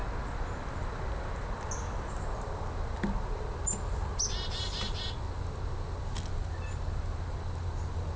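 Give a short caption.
Blue jay giving three short, harsh calls.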